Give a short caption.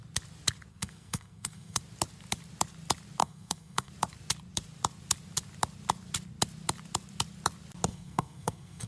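Wooden pestle pounding in a wooden mortar.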